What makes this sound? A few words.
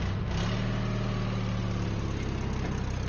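speeder engine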